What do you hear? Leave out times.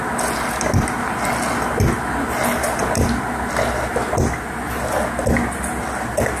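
Plastic bottle of sublimation ink emptying into an Epson L121 printer's black ink tank.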